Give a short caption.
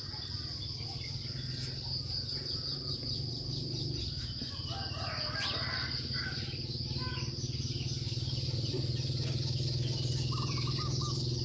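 Rural outdoor ambience.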